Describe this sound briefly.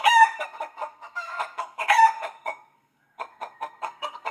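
Chickens clucking in quick, rapid runs, broken several times by a louder, drawn-out squawk that bends in pitch.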